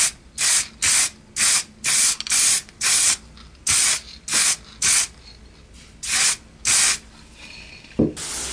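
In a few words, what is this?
rotary tool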